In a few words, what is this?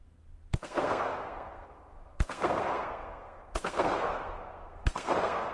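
pistol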